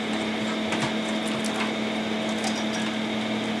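Steady low room noise with a hum, with a few faint light ticks and rustles of computer power-supply cables being handled and moved by hand.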